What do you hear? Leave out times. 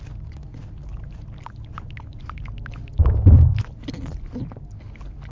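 Wet chewing and squelching, like a zombie feeding.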